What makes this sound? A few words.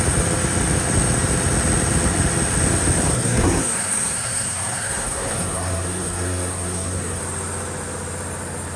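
diesel generator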